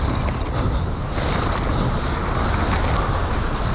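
Wind rushing over an action camera's microphone on a mountain bike racing fast downhill, with a heavy rumble of knobby tyres on a dirt trail and short rattles and knocks from the bike over bumps.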